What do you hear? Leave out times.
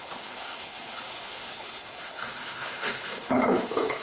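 A 24 V ultrasonic mist maker runs submerged in a cup of water with a steady faint hissing crackle.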